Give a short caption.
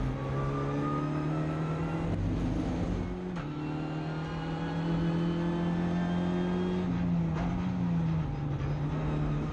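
Renault Clio Cup race car's engine heard from inside the cockpit, running hard at racing speed. Its note climbs under acceleration and drops back sharply several times at gear changes and braking.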